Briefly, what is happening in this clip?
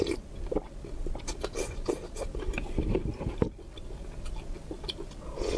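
Close-up eating sounds: chopsticks and a ceramic spoon clicking and scraping in a bowl of spicy red broth, with slurps and chewing in between.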